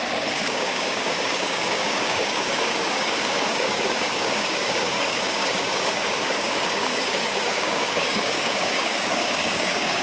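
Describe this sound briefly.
Shallow rocky stream running and splashing over stones: a steady, even rush of water.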